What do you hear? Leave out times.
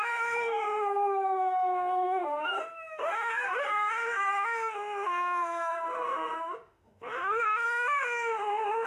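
An Alaskan Malamute and a Siberian Husky howling together: long, wavering howls at different pitches that overlap, with short breaks between them.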